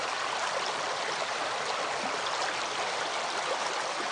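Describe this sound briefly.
Forest stream running over rocks in a steady, even rush.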